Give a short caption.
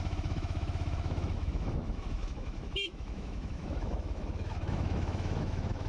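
Wind rushing over the microphone while riding on a motorbike, with the engine and road noise running steadily underneath.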